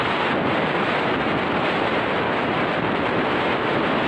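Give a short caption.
Steady rush of wind on the microphone mixed with the wash of small waves breaking along a sandy beach.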